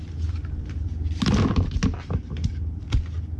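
Clear plastic decal packets and cards being set down and shuffled on a desk: handling noise with light clicks and a louder crinkling rustle about halfway through.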